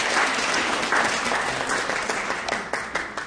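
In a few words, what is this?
applause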